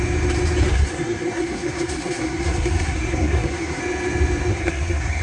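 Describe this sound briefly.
GE U20C diesel-electric locomotive running, heard from the cab: a steady low engine rumble with the wheels on the rails.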